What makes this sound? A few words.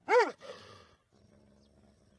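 dog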